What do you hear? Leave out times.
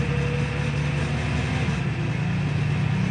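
Cabin sound of a MAN NL222 city bus under way: the engine and drivetrain run steadily beneath a faint whining tone that rises slowly and drops back a few times as the bus gathers speed.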